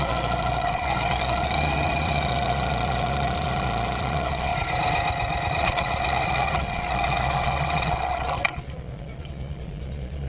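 Cruiser motorcycle engine running at idle and low speed, heard close up as a steady low pulsing rumble. About eight seconds in, the higher part of the sound drops away and the low rumble carries on.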